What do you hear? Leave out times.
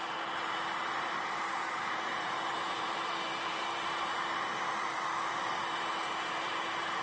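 Electric heat gun running steadily, its fan blowing with a constant hum.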